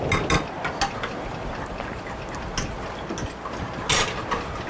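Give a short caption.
Wire whisk clicking against the sides of a stainless steel saucepan as a thin pudding base is stirred, with single knocks and two spells of quick, even strokes.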